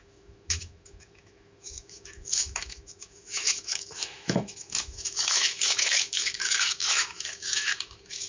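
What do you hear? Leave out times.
A paper wrapper being torn and peeled off decks of playing cards, in short rustling tears.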